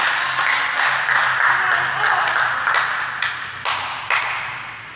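A few people clapping in a large reverberant indoor hall, the claps irregular at first and thinning out to two last single claps about four seconds in.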